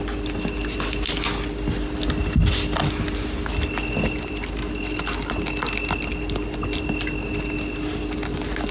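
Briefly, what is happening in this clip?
Domestic cat chewing and crunching on a boiled snake, a scatter of irregular crisp clicks and crunches as it bites through the carcass.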